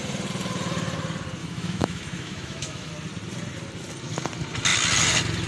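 A small engine running steadily with a fast, even pulse, with a couple of sharp clicks and a short, loud hiss about four and a half seconds in.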